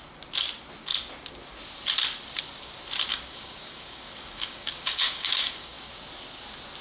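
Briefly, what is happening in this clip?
A stickerless 3x3 speed cube being turned fast by hand during a speedsolve: quick runs of sharp plastic clicks and clacks in irregular bursts, broken by brief pauses.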